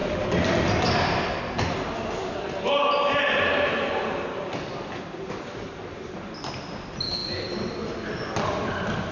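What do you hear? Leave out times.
Futsal ball being kicked and bouncing on a wooden sports-hall floor, with repeated sharp thuds, players shouting and short high squeaks of shoes on the floor, all echoing in a large hall.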